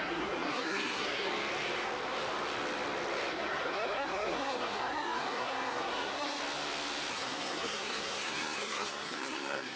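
Several speedway motorcycles racing, their single-cylinder engines running hard, with the pitch wavering up and down as they go through the bend.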